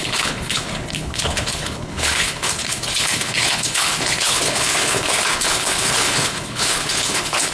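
Irregular rustling, crinkling and small clicks of hands handling a pack of plastic card sleeves at a table.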